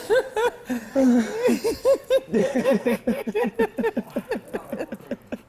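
Men laughing hard in quick rhythmic bursts, about four a second, that grow fainter and die away near the end.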